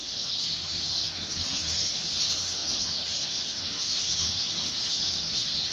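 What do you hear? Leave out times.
Flock of sparrows chirping in a dense, unbroken chorus while they settle into a tree to roost at dusk.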